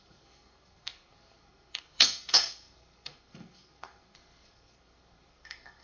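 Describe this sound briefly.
Tegu magnetic wooden blocks clicking together as they are handled: a scattered run of sharp wooden clicks.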